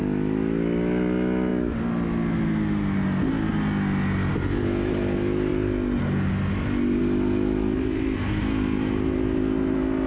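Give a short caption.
Ducati Hypermotard 950 SP's 937 cc L-twin running through an aftermarket Dekat exhaust, heard from the rider's seat while riding. The engine note climbs under acceleration and drops back off the throttle, over and over.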